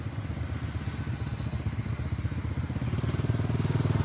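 Honda motor scooter's small engine running, growing louder about three seconds in as it comes close.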